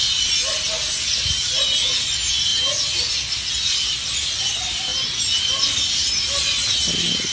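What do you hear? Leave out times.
Outdoor nature ambience: a steady high hiss with scattered short chirps throughout.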